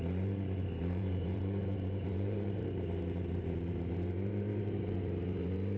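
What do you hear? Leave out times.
Vehicle engines running.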